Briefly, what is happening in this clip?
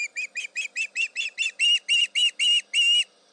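Osprey calling.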